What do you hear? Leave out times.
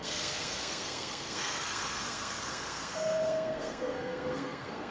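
R62A subway train standing in the station.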